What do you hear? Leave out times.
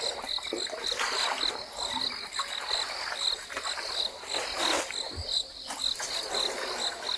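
African elephants drinking at a waterhole.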